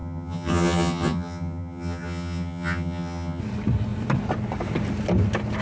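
Steady low hum of a car idling, heard from inside the cabin, with a rustle about half a second in and a few short knocks, the loudest a little before the end.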